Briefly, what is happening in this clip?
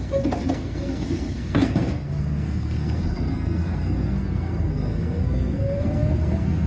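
City bus running during a ride, with a steady low rumble.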